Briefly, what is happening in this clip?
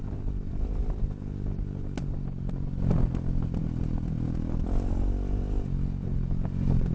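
2009 KTM 450 single-cylinder four-stroke dirt bike engine running under changing throttle, its revs rising and falling.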